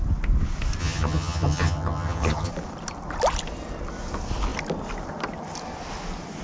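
Kayak paddle strokes: the blades dipping and pulling through the water with small splashes and drips, over a steady low rumble of wind on the microphone. A brief rising squeak about three seconds in.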